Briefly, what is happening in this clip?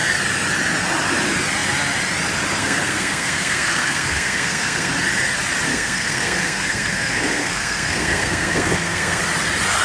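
Pressure washer jet spraying water onto a car's trunk lid and tail lights: a steady, loud hiss.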